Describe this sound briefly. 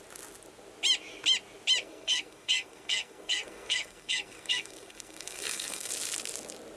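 Male Gunnison's prairie dog giving its mating call.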